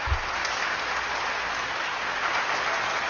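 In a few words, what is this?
audience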